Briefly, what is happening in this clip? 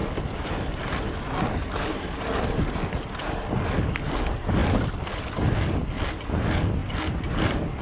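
Scott Spark 960 full-suspension mountain bike rolling fast over rough, cracked asphalt: a steady tyre and road rumble with frequent irregular clicks and rattles from the bike.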